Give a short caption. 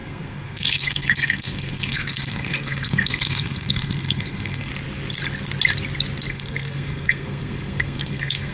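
Scattered drips and trickles of liquid.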